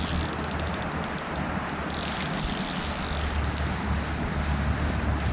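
Steady rush of a flowing river with wind rumbling on the microphone, and a spinning reel whirring and clicking in short stretches as line is reeled in.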